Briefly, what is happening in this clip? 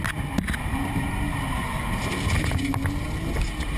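Drift car's engine heard from inside the cabin, revving up and down repeatedly through a tandem drift.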